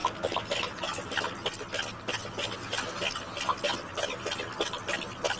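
A dog lapping water from a drinking fountain: a quick, irregular run of small wet splashes, several a second.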